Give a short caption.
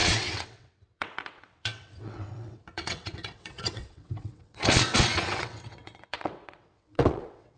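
Cordless drill with a socket running in short bursts, spinning nuts off the bolts of a steel grapple assembly, with clinks and knocks of steel parts being handled in between.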